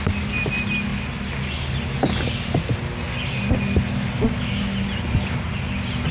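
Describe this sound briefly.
Footsteps and shoe scuffs on a wooden deck as one person steps and kicks through a shadow-boxing drill, with scattered sharp taps and knocks.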